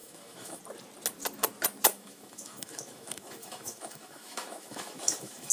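A pug puppy with a cleft palate licking at the metal spout of a hand-held small-animal water bottle, drinking by himself: a quick run of sharp clicks about half a second in, and a couple more near the end.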